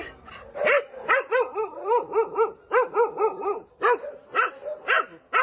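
A dog yelping in a rapid string of short high cries, each rising and falling in pitch, about five a second, starting about half a second in with a brief break near the middle.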